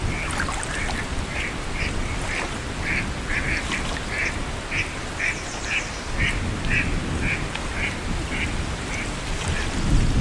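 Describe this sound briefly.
Ducks quacking.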